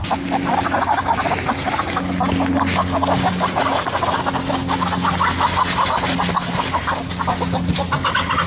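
Chickens clucking, a quick run of short clucks that keeps up, getting louder and busier near the end, over a low steady hum.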